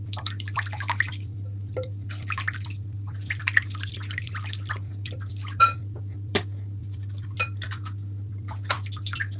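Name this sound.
stirring spatula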